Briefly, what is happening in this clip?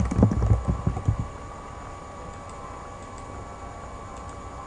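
Typing on a computer keyboard.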